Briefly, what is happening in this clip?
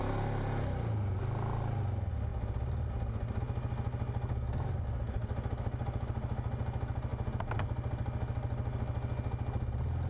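Off-road vehicle engine running close by.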